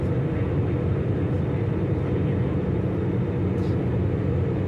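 Steady low drone of an airliner in cruise, engine and airflow noise heard from inside the passenger cabin.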